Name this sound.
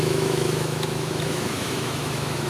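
engine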